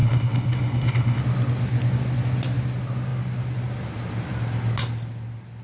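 Mains-powered wire shorting against metal conduit and arcing: a steady low electrical buzz with a sharp snap about two seconds in and a louder crack about four and a half seconds in, after which the buzz cuts out.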